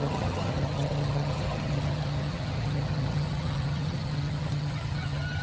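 A motor vehicle engine running steadily, a low hum that eases off over the last second. There is a short knock under a second in.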